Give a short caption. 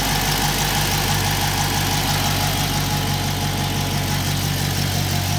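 A 2021 Dodge Charger's 5.7-litre Hemi V8, fitted with an aFe Silver Bullet throttle body spacer and an open cone air filter, idling steadily with the hood open.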